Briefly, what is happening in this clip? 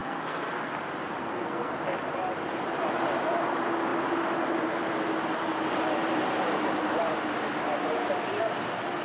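Diesel locomotives of an approaching freight train, led by a BC Rail GE C40-8M, running under power.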